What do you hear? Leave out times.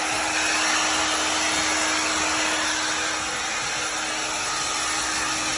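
Handheld hair dryer running steadily on a freshly bathed dog's wet coat: a constant rush of air with a steady hum under it.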